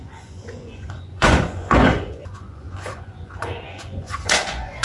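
Plastic armrest pad being pressed and snapped onto an office chair's plastic armrest frame: two sharp clicks about a second and a half and two seconds in, the second the loudest, then several lighter knocks of plastic on plastic.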